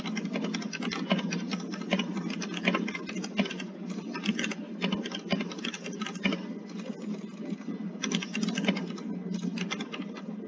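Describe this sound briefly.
Rapid typing on a computer keyboard, heard over a video call, with steady low background noise underneath.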